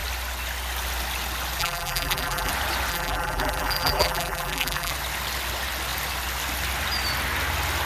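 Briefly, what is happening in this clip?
Creek water running in a steady, continuous rush.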